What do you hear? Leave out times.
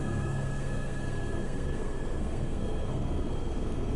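Airbus helicopter's turbine engine and rotor, heard from inside the cabin, running up to speed.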